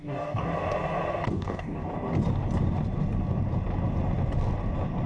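Cockpit noise of a PIK 20 glider on aerotow: a heavy steady rumble with scattered knocks and rattles, wind rushing past the canopy, and the steady drone of the tow plane's engine.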